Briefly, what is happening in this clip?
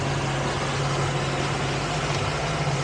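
Twin outboard motors on a towboat running steadily under load while towing a boat: a low, even engine drone with a constant rush of wind and water.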